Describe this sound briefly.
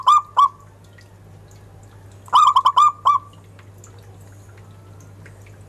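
Zebra dove (perkutut) cooing.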